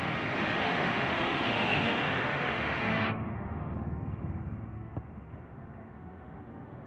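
Street traffic: motorcycles and cars passing on the road, louder in the first half and then fading.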